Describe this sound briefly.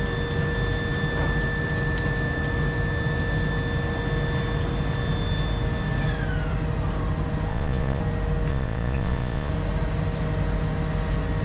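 Veit trouser finisher at work over a steady machine-room hum.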